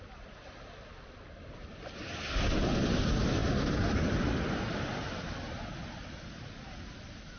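A wave breaking on the shore and washing up the sand: a rush of surf that surges suddenly about two seconds in, then slowly fades.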